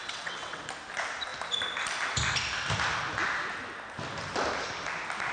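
Table tennis rally: the celluloid ball clicking off the bats and the table, over and over, with brief high shoe squeaks on the hall floor. Voices echo in the hall, busiest in the middle.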